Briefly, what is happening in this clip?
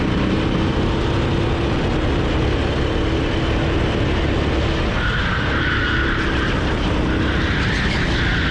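Onboard sound of a rental kart's Honda GX390 single-cylinder four-stroke engine running hard, its note climbing as it accelerates along each straight. The tyres squeal in several stretches through the corners.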